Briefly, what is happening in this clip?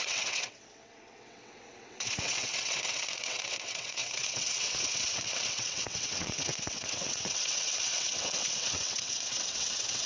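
Stick-welding arc from an inverter welding machine, crackling steadily as the rod burns.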